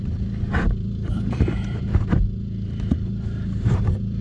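A steady low hum runs throughout. Over it come scattered clicks and light knocks from hands working on water line fittings under an RV bathroom sink.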